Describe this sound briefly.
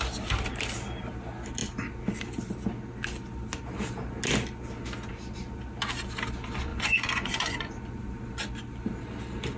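Light, scattered clicks and taps of a plastic model car body and chassis being handled and set down on paper.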